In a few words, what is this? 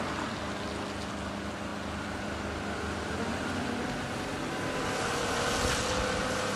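excavator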